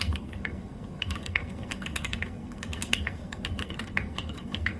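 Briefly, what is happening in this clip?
Typing on an Eclipse FRL mechanical keyboard fitted with a POM plate and Mekanisk Ultramarine switches: quick, continuous keystrokes in runs, with a few short pauses.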